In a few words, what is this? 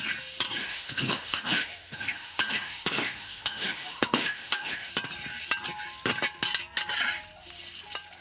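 spatula in wok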